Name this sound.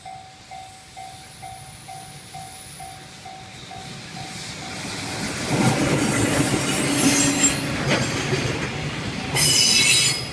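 freight train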